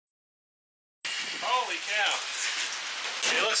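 Steady rain hiss begins abruptly about a second in, after dead silence. Two short pitched vocal sounds follow, then a man laughs loudly near the end.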